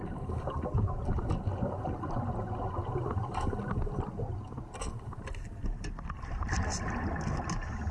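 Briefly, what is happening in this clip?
Underwater bubbling and rumble from a diver's regulator breathing, heard through the camera housing.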